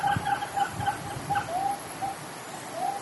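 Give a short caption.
Nestlings in a tree-hole nest calling: a long held note with a fast rattling trill above it.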